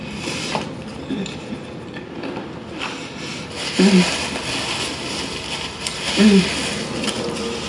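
A paper napkin rustling and crumpling as hands are wiped, with a few light clicks. Two short hums from the eater, about three and a half seconds in and again about two seconds later.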